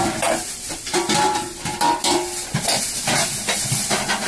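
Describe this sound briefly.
Tea glasses and a metal teapot clinking on a metal tray, mixed with the crackle of a plastic bag being handled.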